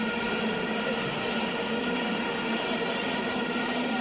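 Football stadium crowd noise carrying a steady drone of many horns blown at once.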